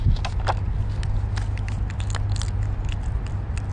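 Handling noise from gloved hands moving a plastic toy truck and a rocket firework: scattered small clicks, crackles and rustles over a steady low rumble.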